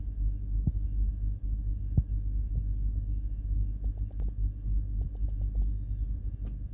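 Steady low hum with a throbbing quality, and a few faint sharp clicks scattered through it.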